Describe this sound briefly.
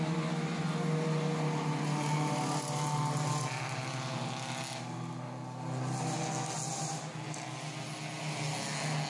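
Race car engines revving hard as the cars pass one after another, the pitch climbing and falling with each gear change and lift of the throttle.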